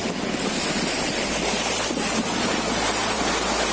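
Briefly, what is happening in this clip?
Steady rushing noise with no pitch, even in level throughout.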